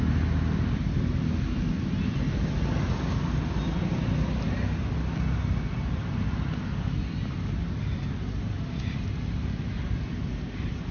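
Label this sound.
vehicle engine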